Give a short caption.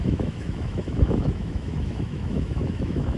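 Wind buffeting the microphone, a low rumble that swells and fades, over shallow river water running across stones.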